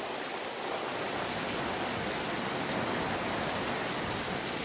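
Heavy rain pouring down steadily in a downpour.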